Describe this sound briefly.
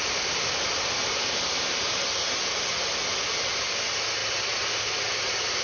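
Natural gas venting under pressure from a Marcellus gas well's vent pipe.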